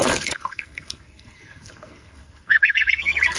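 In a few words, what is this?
rain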